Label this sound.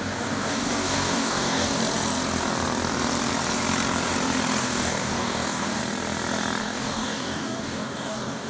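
kart engine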